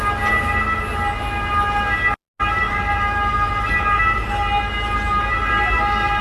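A water bus's motor running steadily underway: a low rumble with a steady multi-tone whine above it. The sound cuts out completely for a moment about two and a half seconds in.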